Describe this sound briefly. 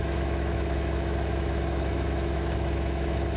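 AEG Lavamat L6FB67490 front-loading washing machine spinning at 1400 rpm, its inverter motor and drum running at a constant speed. It makes a steady low hum with a few even higher tones over it, neither rising nor falling.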